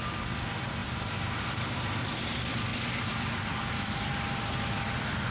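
Union Pacific diesel locomotives running as they haul a container train across a steel girder bridge: a steady, low engine drone.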